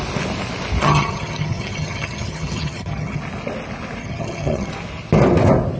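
A steel ladle knocks once against a large steel wok with a short metallic ring about half a second in. Near the end, a domed metal lid is set down on the wok with a few loud clanks.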